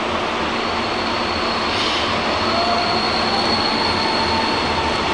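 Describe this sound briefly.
Double-deck electric train running on the rails: a steady rumble.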